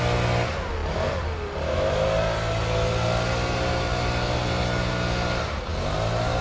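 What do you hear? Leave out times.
Outboard motor of a Crestliner 1650 Fish Hawk aluminum fishing boat running at speed with a steady drone.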